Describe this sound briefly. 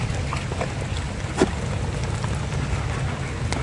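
Light rain: many small, irregular raindrop ticks over a low steady rumble.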